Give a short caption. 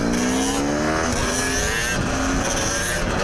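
Dirt bike and ATV engines revving on the move, with heavy wind noise on the microphone.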